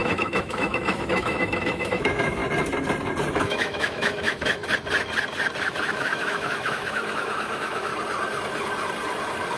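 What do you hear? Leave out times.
Wood-working machinery in a matchstick factory: a rotary veneer-peeling lathe turning a log and peeling off a thin continuous sheet of veneer, with a fast steady mechanical clatter.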